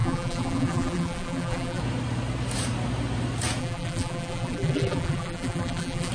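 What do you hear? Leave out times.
Steady low background hum with scattered clicks and knocks of a metal spatula and utensils at a flat-top griddle.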